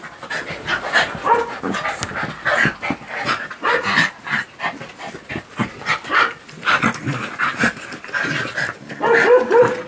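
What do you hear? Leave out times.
Dogs panting and scuffling as they play-wrestle on a bed.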